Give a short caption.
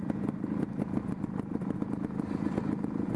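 Trials motorcycle engine running at low, steady revs as the bike is ridden over rough grassy ground.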